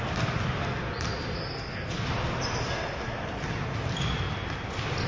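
Basketball being dribbled on a hardwood gym court, a run of low thuds echoing in a large hall, with a few short high squeaks of sneakers on the floor.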